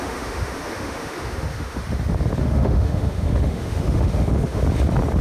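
Surf breaking and washing up the beach, with wind buffeting the microphone as a heavy low rumble; it grows louder about one and a half seconds in.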